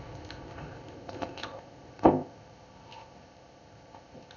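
Drinking glasses handled on a wooden table during sipping: scattered light clicks and taps, with one sharper knock about two seconds in as a glass is set down.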